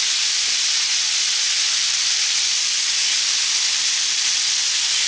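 Seasoned raw chicken cutlet strips sizzling in hot extra virgin olive oil in a skillet, a steady high hiss.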